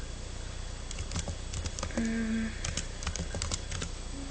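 Typing on a computer keyboard: a quick run of about a dozen keystrokes lasting nearly three seconds, starting about a second in.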